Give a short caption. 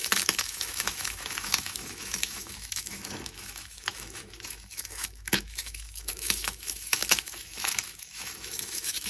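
Bare hands crushing and crumbling blocks of gym chalk, some dyed, in a pile of chalk powder: a dense, irregular crunching and crackling with many small clicks as pieces break.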